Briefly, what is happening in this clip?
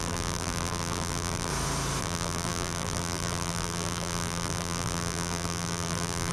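Wood-Mizer LT40 band sawmill running steadily under load, its band blade cutting lengthwise through a cherry log as the saw head feeds along. There is an even, unchanging engine hum with no breaks.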